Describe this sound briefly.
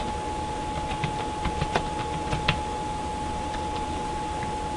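Computer keyboard typing.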